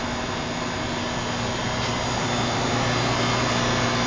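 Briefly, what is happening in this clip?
Steady drone of a motor-driven machine with a low hum under a noisy whir.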